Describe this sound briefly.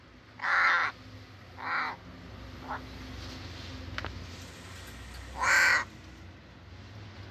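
Crow cawing.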